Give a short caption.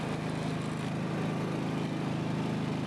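John Deere LT155 lawn tractor engine running steadily.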